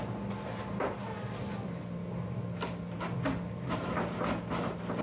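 Light clicks and taps of 3D-printed plastic as a model plane's removable rudder and elevator assembly is handled and fitted: two sharper clicks within the first second or so, then a run of softer ticks.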